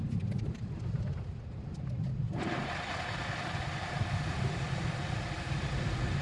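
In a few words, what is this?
blender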